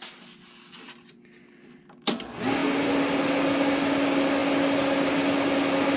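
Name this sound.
welder fan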